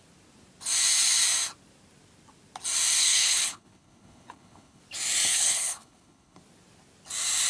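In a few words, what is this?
barn owl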